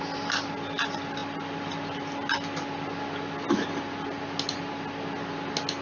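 Light, scattered clicks and taps, some in quick pairs, over a faint steady hum.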